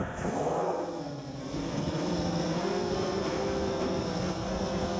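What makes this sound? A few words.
drone motor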